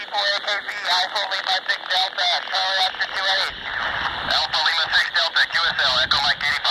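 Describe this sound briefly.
Amateur radio operators' voices received through the AO-91 FM satellite on a Baofeng handheld's speaker, thin and narrow-sounding.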